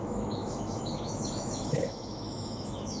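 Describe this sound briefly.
Small birds chirping over a steady low background rumble.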